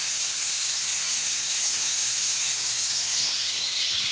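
Steady hiss of splashing water.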